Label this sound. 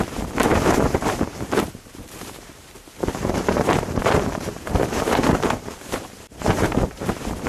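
flag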